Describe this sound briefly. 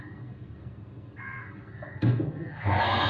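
A few short, harsh bird calls.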